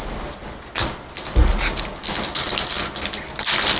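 Trading cards being handled and slid through the hands: a faint click and a low thump, then a run of quick papery rustling and scraping strokes.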